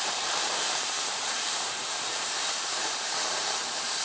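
Everlast Hatchet 60 plasma cutter's torch cutting 3/8-inch carbon steel plate at 40 amps: a steady, loud hiss of the plasma arc and air jet, which stops sharply right at the end.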